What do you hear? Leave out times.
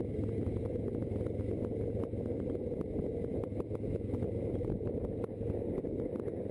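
ATV engine running steadily at cruising speed, heard on board, with short knocks and rattles from the machine bouncing over a rough dirt road.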